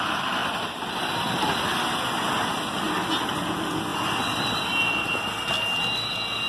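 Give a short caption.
Ashok Leyland diesel bus engine running close by, a steady engine noise with other bus traffic around it.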